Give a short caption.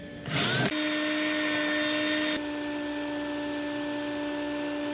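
A power tool's motor running with a steady whine, its pitch and level shifting abruptly a few times.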